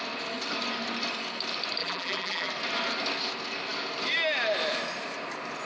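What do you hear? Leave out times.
Automatic rotary bottle-capping machine for metal crimp caps running, with a steady mechanical clatter and many small rapid clicks from the turret and the glass bottles on the conveyor.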